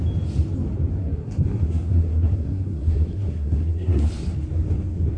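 Inside a 71-623-02 low-floor tram car running along the track: a steady low rumble from the wheels and running gear, with a few light clicks. A faint short high beep sounds twice, about three seconds apart.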